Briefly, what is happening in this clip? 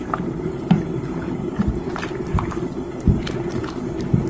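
A pot of water at a rolling boil: a steady low bubbling rumble with irregular small pops and knocks.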